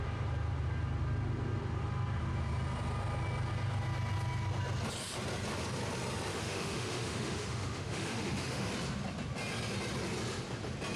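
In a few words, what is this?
freight train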